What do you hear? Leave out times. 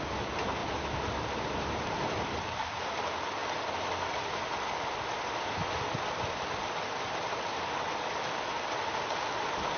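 Steady rushing background noise with a few small, sharp clicks of steel side cutters snipping gold-plated connector pins.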